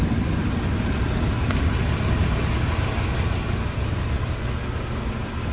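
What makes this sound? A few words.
car engine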